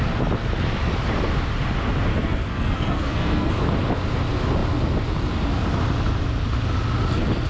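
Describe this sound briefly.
Motorcycle on the move, with wind buffeting the on-bike microphone over steady engine and road noise.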